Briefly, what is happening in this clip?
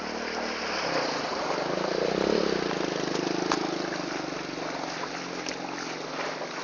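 Floodwater sloshing and splashing on a flooded road.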